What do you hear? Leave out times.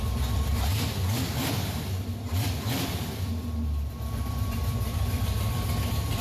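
1965 Ford Mustang's V8 running, freshly started for the first time in 15 years.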